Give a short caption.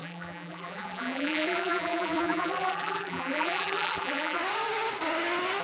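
Rally car engine revving hard at full attack, its pitch climbing and dropping again and again with gear changes and lifts off the throttle. Several short passes are spliced together.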